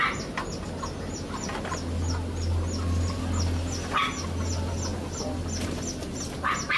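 Fowl calling in quick bursts of short calls near the start and again toward the end, with a faint low hum in the middle.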